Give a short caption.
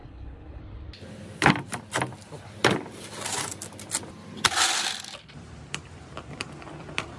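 Small billiard balls clacking and rattling together in a plastic crate as a hand handles them.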